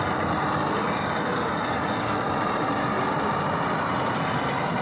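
Radio-controlled scale model trucks running, with a steady truck-engine sound.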